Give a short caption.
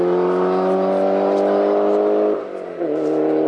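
Mitsubishi Lancer Evo 8's turbocharged four-cylinder engine under hard acceleration, revs climbing and dropping sharply at each gear change, several times over.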